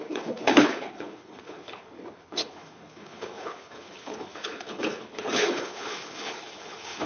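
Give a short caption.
Cardboard headlight box and its paper and cardboard packing being handled and opened.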